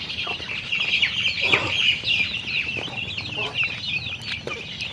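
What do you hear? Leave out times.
A backyard flock of chickens: many chicks peep constantly in a dense high chorus, and hens cluck here and there among them.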